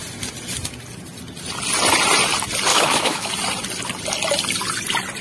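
Hands splashing and scooping muddy water in a shallow hole in wet mud. Quiet at first, then a run of wet sloshing and trickling starts about one and a half seconds in.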